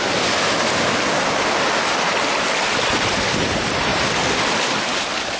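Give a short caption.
Sea waves washing onto a beach, a steady rushing noise.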